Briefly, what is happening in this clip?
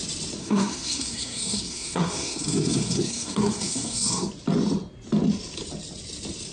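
Raspberry Pi quadruped spider robot walking and turning on a wooden floor: its hobby servo motors buzz and whine while its plastic legs tap and clatter on the boards.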